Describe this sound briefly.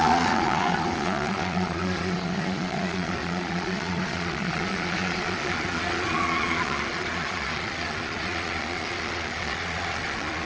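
Several Ford Crown Victoria race cars running their V8 engines around an oval, with tyres skidding through the turns.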